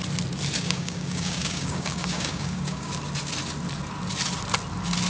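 Hands crumbling a water-soaked sand-cement chunk: a continuous run of gritty crackling crunches as it breaks apart, with one sharper crack about four and a half seconds in, over a steady low hum.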